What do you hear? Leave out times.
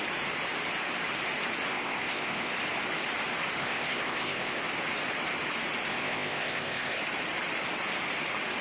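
Steady rain falling on a plastic tub lid, a dense, even hiss of many small drop impacts.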